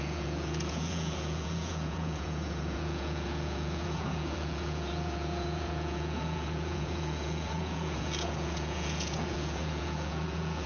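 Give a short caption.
Hitachi excavator's diesel engine running steadily, heard close from the cab while the arm works.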